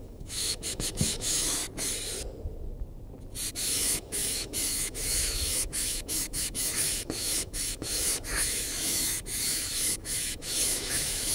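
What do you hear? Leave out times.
A rolled-up paper tissue rubbed back and forth over 2B graphite pencil shading on paper, blending it smooth.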